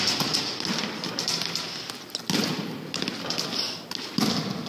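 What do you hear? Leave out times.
Basketball bouncing on a hardwood gym floor and hitting the hoop as it is dribbled and shot, a series of sharp hits at uneven intervals. Each hit echoes through the empty gym.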